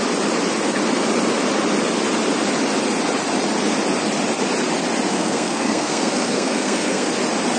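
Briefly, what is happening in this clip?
Steady rush of a tall waterfall pouring into a rocky pool.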